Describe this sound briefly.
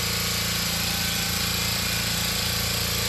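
Valpadana walk-behind tiller's 8 hp, 359 cc Lombardini single-cylinder engine running steadily as it tills the soil.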